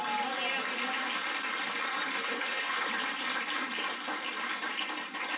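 Congregation applauding, a steady wash of clapping mixed with scattered voices of praise, tapering slightly toward the end.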